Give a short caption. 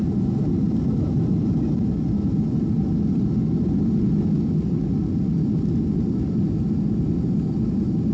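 An airliner's jet engines running at takeoff power with the brakes held on (a static takeoff), heard from inside the cabin as a loud, steady low rumble with faint steady whine tones above it.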